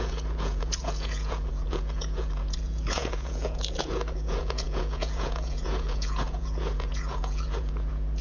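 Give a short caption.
Close-up biting and chewing of crunchy food: crisp crunches come again and again over a steady low hum.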